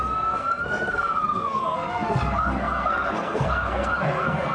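Emergency-vehicle siren: a slow wail that rises and then falls, then switches to a fast yelp of about three rapid up-and-down sweeps a second.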